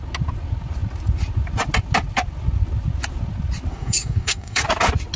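Metal parts of a dismantled starter motor clinking and knocking as a long screwdriver is worked inside the housing: scattered sharp clicks, with the loudest cluster near the end, over a steady low rumble.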